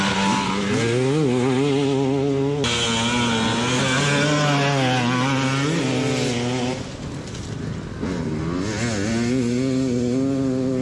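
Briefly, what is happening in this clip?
Enduro dirt bike engines revving hard through the gears as riders race round a dirt cross-test track, the pitch climbing and dropping again and again.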